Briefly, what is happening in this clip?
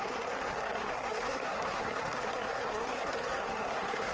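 Super 8 film projector running.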